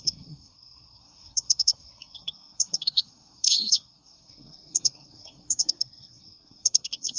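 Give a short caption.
European goldfinches singing.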